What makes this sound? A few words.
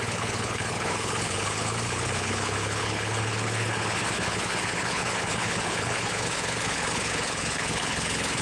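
tractor engine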